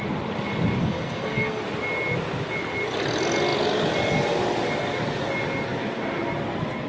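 Toyota 7FGU25 forklift reversing: its back-up alarm gives short, steady high-pitched beeps, about three every two seconds, over the running of its propane-fuelled engine. The engine grows louder as the forklift passes close by, about three to five seconds in.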